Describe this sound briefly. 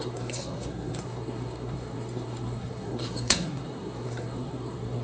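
Long metal tongs clicking against a large metal pot while pushing and turning a wig in dye water, with wet squishing and dripping.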